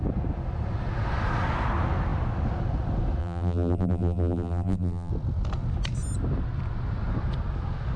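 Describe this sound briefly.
Wind buffeting a handlebar-mounted camera's microphone on a moving road bike, with a steady low rumble of road noise.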